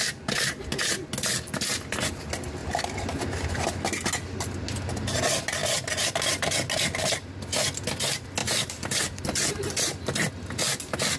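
A hand-held metal ice scraper shaving a block of ice in quick repeated rasping strokes, about three a second, with a brief let-up midway as the shavings are gathered.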